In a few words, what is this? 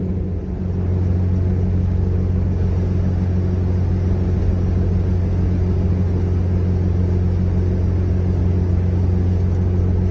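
car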